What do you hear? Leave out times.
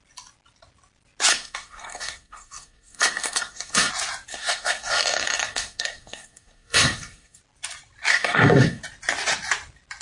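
Stiff plastic blister packaging being cut and torn open with scissors.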